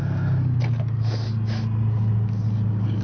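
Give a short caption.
A vehicle engine idling nearby.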